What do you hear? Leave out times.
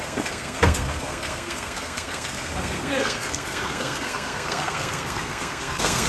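Heavy rain falling steadily, a constant hiss of rain splashing on wet paving and puddles.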